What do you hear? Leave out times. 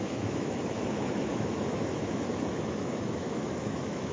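Steady sea and wind noise at the shore.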